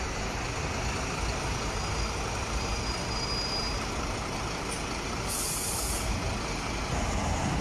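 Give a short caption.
City buses and road traffic running steadily.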